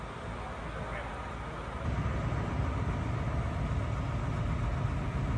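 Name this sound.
vehicle engine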